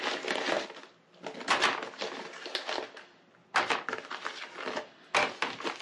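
Hot-melt glue sticks clattering against each other and a plastic container as they are handled and sorted, in several short rattling bursts with brief pauses between.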